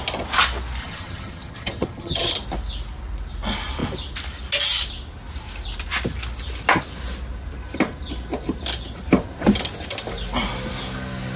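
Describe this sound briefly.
Metal hand tools clinking and knocking at irregular intervals, with a couple of louder clanks: sockets and wrenches being handled and fitted to a car's rear strut bolts.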